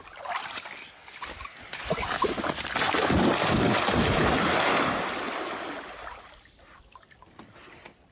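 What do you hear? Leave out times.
Golden retriever splashing into a lake.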